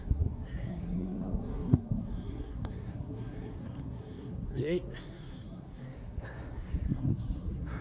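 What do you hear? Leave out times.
A man breathing hard through burpees, with short knocks and thuds of hands and feet on concrete. A steady low hum runs underneath.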